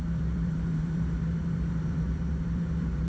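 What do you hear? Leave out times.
Jet airliner cabin noise during a Fokker 70's landing.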